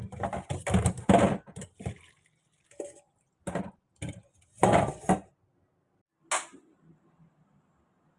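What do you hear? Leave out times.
Soaked noodles and their water tipped from a steel bowl into a stainless mesh strainer in a steel sink: splashing and clattering of metal on metal in several bursts.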